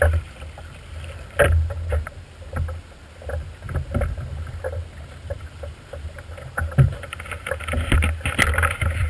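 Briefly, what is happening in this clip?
Wooden paddle splashing in the water and knocks and bumps against the hull of a small plywood sailboat.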